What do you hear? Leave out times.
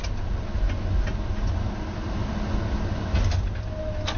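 Diesel engine of a knuckleboom log loader running steadily under working load, heard from inside the operator's cab. Scattered sharp clicks and knocks come through over the engine's low rumble as the boom and grapple work.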